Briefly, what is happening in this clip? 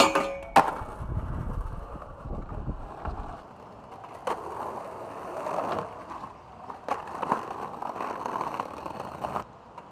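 Skateboard wheels rolling with sharp clacks of the board striking the ground, several in pairs, as tricks are popped and landed.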